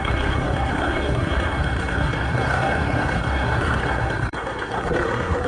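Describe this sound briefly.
Kubota tractor's diesel engine running steadily as the tractor drives slowly, against a background of crowd chatter.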